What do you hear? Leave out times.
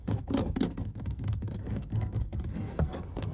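Fast fingertip and fingernail tapping and light scratching on a car's interior door panel: plastic window and seat switches, padded door trim and wood panel, in quick clicky runs.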